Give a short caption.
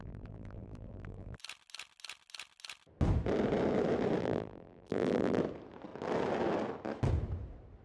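Last fireworks crackling and popping over a crowd clapping and cheering.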